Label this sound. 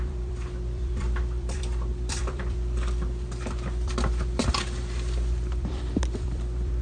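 furnace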